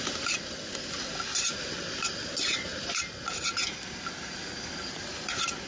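A metal spoon stirring chopped onions in a stainless-steel pot, with irregular sharp clinks and scrapes of metal on the pot's side over a steady sizzle of the onions frying.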